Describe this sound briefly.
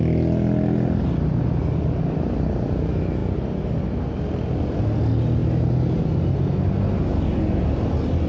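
Busy city street traffic: a steady stream of motor scooters and cars passing close by, their engine notes rising and falling one after another.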